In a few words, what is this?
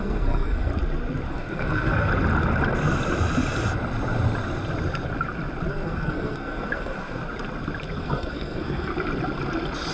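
scuba bubbles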